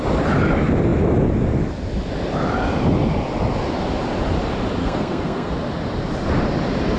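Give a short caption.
Surf washing onto a beach, with wind buffeting the microphone.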